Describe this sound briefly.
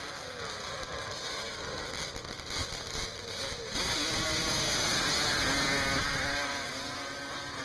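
Drag-racing quad (ATV) engines revving and pulling away up the sand hill.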